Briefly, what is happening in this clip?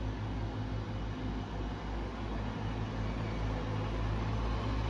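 HŽ 7123-series RegioSwinger diesel multiple unit pulling out and accelerating away, its diesel engines running with a deep drone that steps in pitch as it gathers speed.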